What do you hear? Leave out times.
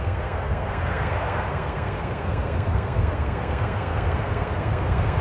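Strong wind blowing.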